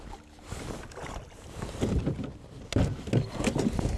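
Hooked largemouth bass splashing at the water's surface beside a kayak as it is reeled in, with a run of sharp splashes and knocks in the second half.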